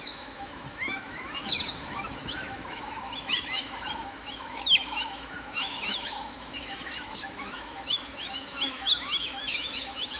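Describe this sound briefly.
Many birds calling at once: a constant chatter of short chirps and quick whistles, over a steady high-pitched whine.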